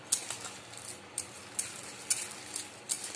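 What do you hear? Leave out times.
A hand mixing coarse ground chana dal paste in a bowl.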